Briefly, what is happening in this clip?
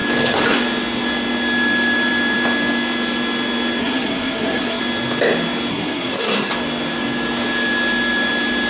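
MIG welder laying short tack welds on thin sheet steel: about nine brief bursts of arc noise spread through, over a steady electrical hum.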